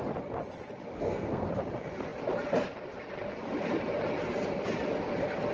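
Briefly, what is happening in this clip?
Série 500 electric commuter train running along the line, heard from beside the car's open side: a steady rumble of wheels on rail with a constant hum and occasional sharp clicks over the track.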